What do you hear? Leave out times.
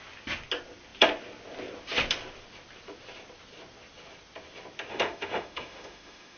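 Irregular light clicks and scrapes of a screwdriver working out the screws on the sheet-metal top panel of a solar inverter.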